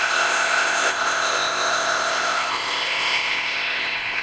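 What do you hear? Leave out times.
Electric drill running with a steady whine, drilling the heads off the rusted, seized screws that hold a BMW K75/K100 rear drive.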